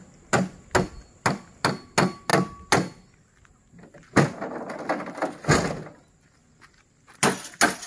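A steel rod knocking against the metal tailgate and rack of a pickup truck: about ten sharp strikes in quick succession, then a longer rattling clatter as the tailgate is swung open, and a quick cluster of knocks near the end.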